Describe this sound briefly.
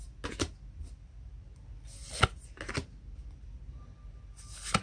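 Tarot cards being flipped through by hand, one at a time: faint, sharp snaps and slides of card stock at irregular intervals as each card is moved.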